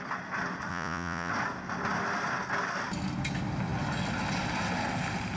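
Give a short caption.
A compact excavator working in concrete rubble, with clattering and crashing over the running machine.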